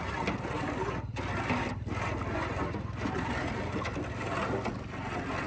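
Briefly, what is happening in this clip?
A long steel rod stirring sugar into water in a large aluminium pot: continuous scraping and swishing, with sharp metallic clinks as the rod knocks against the pot.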